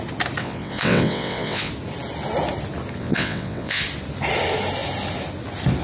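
Plastic laptop bodies being handled and set down: a few sharp clicks and knocks, the loudest about four seconds in, with soft shuffling between.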